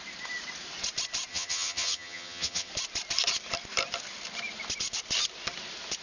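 Cordless drill boring 6 mm pilot holes through a gutter: short bursts of hissy, scratchy cutting noise as the bit bites into the gutter wall, coming in four clusters with pauses between.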